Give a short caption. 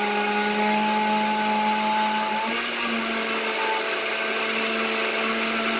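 Countertop blender switched on and running, blending oats and liquid.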